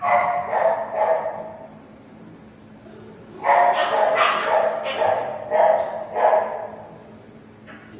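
Shelter dog barking in two runs: about three barks, a pause of about two seconds, then a quicker string of about eight barks.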